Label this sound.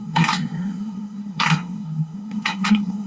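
computer mouse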